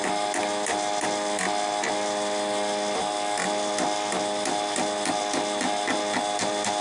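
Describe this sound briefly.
Home-built FDM 3D printer running a print: its stepper motors whine in steady stacked tones as the head and bed move.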